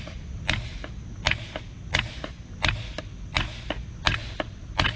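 Rubber mallet striking the butt end of a wooden axe handle in a steady rhythm, about eight sharp blows, each followed by a fainter knock, tapping the handle up into the axe head.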